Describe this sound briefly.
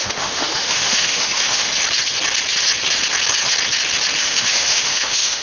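Dual-lane liquid filler with feed screws running: small bottles clattering and ticking along the conveyor.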